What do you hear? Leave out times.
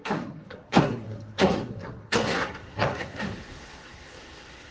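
Railway freight wagons of the Faccs hopper type.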